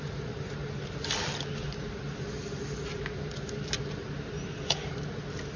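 Steady low hum of a large store's room tone, with a brief scraping rustle about a second in and a few sharp clicks later.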